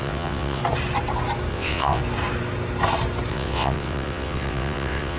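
A few light clicks and knocks, with one sharp click about two seconds in, over a steady low hum.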